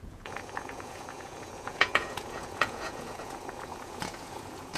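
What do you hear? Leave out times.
A wooden spoon stirring and knocking against an enamelled cast-iron pot of soup, in several bursts of quick clicks.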